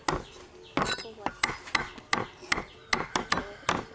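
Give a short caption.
Meat cleaver chopping the claw tips off raw chicken feet on a wooden chopping block.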